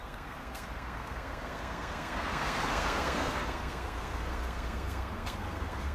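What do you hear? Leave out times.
City street traffic noise.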